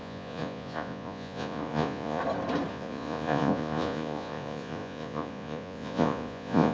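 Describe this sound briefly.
Kobelco 220 excavator's diesel engine running steadily under load as its bucket digs into a pile of broken rock, with irregular clattering and scraping of stones against the steel bucket.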